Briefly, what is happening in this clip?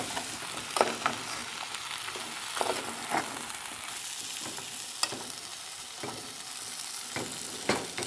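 Vegetables sizzling in hot oil in an aluminium pot while chunks of cassava are stirred in with a metal spoon. Steady sizzle.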